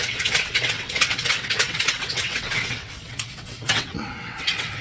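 A plastic drink bottle of water and pre-workout being shaken hard, a fast rattling slosh that dies away about three seconds in, followed by a few soft clicks.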